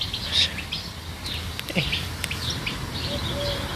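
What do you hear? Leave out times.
Small wild birds chirping in short, scattered high calls over a faint steady hum.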